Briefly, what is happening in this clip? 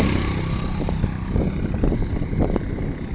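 Wind buffeting the phone's microphone while riding a bicycle along a road, a loud gusty rumble mixed with road traffic noise.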